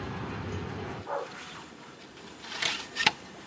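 Low steady rumble of a moving bus's interior that cuts off about a second in. It is followed by a short call and two sharp crackling rustles near the end, the second the loudest.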